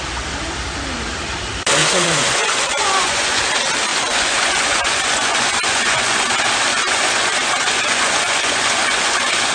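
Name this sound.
fountain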